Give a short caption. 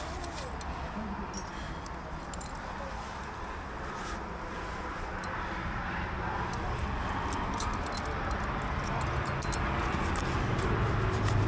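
Climbing gear clinking and carabiners clicking while quickdraws are clipped, with a handful of sharp clicks, over steady rustling of a nylon jacket close to the camera.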